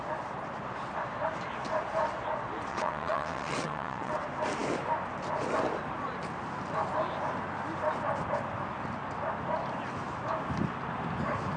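A dog barking repeatedly, with indistinct voices.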